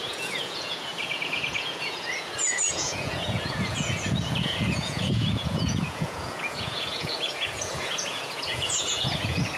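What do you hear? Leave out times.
Several small songbirds singing and calling together, a busy mix of high chirps and short trills over a steady hiss.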